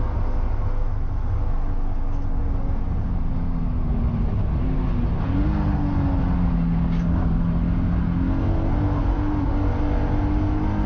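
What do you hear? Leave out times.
BMW E36 M3's straight-six engine heard from inside the cabin, accelerating hard through the gears, its pitch climbing and dropping back at each upshift.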